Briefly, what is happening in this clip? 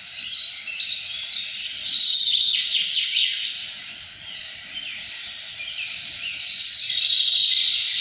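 Many small birds chirping together in a dense, continuous chorus of overlapping short calls, swelling louder several times.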